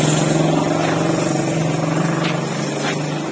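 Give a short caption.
A vehicle running close by.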